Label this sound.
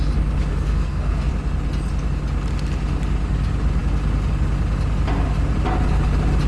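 rumble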